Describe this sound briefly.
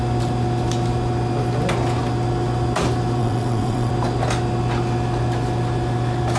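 Steady hum of store equipment with scattered sharp clicks and taps from papers and items handled at a checkout counter.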